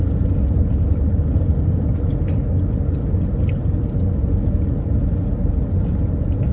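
Steady low rumble of a car idling, heard inside the cabin, with a few faint sips and swallows from a paper cup of iced tea.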